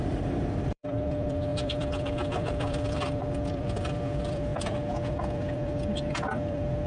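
Light clicks and taps of a metal spoon, tongs and knife against a steamed artichoke half and a plastic cutting board as the choke is scraped out, with a few louder taps near the end. A steady hum runs underneath.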